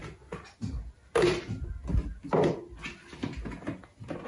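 Tupperware plastic canisters and lids being handled: a string of light plastic clacks and knocks, with two louder ones about a second and a half and two and a half seconds in.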